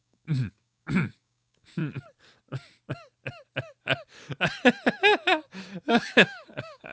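A man's voice making a run of short non-word vocal sounds: a couple of isolated bursts, then quick repeated syllables that rise and fall in pitch, thickest about two thirds of the way through, breaking off shortly before the end.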